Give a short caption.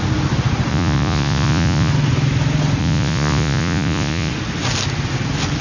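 An engine running steadily with a low hum.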